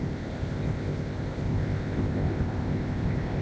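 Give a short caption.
Sea surf breaking on rocks below the headland: a steady, low rushing wash of waves.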